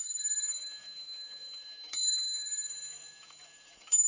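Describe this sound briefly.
A striking clock sounding the hour on a bell or gong.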